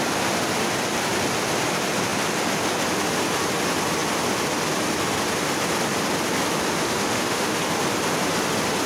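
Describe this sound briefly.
Heavy tropical rain pouring steadily onto puddles, wet ground and grass, a constant even hiss that does not let up.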